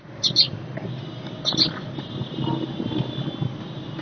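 BMW X1 engine idling in Park, heard from inside the cabin as a steady low hum. Twice, a pair of short high chirps sounds over it, from an unseen source.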